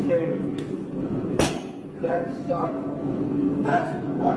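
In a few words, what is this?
hammer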